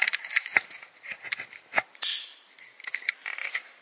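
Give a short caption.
Handling noise from the recording phone or camera as it is picked up and moved close to the microphone: a scatter of clicks, taps and small knocks, with a few short rustles.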